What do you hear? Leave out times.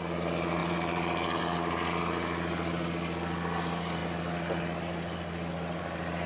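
Fishing boat's diesel engine running steadily under way at sea, a constant hum.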